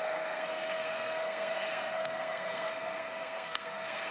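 Diesel engines of Atlas road-rail excavators running steadily with a constant whine. Two sharp clicks come near the middle and about three and a half seconds in, the second one louder.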